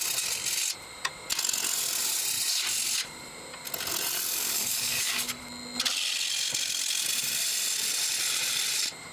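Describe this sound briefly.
A lathe gouge cutting into a spinning wood-and-resin bowl blank.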